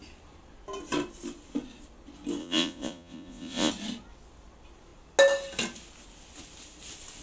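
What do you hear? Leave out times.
Metal non-stick pans and pots knocking and clinking against each other as they are handled.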